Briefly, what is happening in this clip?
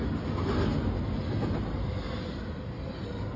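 Double-stack intermodal container cars rolling past at close range.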